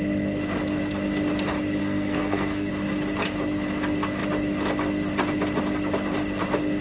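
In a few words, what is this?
washing machine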